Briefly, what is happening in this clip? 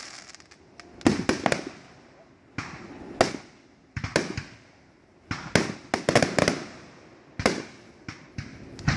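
Aerial fireworks bursting overhead in quick succession: a run of sharp bangs, each trailing off briefly.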